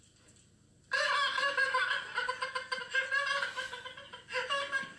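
A man's high-pitched, cackling laughter, starting about a second in and going on in short runs, played from a film soundtrack through a TV's speakers.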